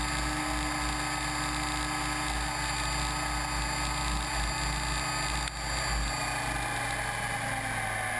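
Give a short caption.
Align T-Rex 550E electric RC helicopter heard from its onboard camera: a steady whine from the brushless motor and gears over the low beat of the rotor.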